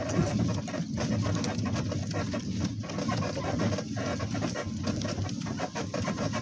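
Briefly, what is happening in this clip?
Steady panting of an animal, heavy rhythmic breathing.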